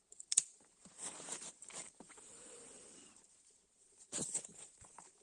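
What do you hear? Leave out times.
A person blowing in bursts on smouldering kindling to coax a fire alight, with scattered clicks and rustling.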